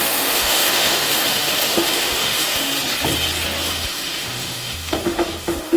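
Thin coconut milk poured into a hot pan of oil-fried onions and masala, sizzling and slowly dying down as the liquid cools the pan. A spatula knocks and scrapes a few times near the end while stirring it in.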